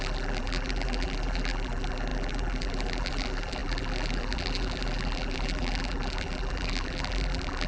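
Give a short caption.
A steady low hum under an even hiss, unchanging throughout, with no distinct events.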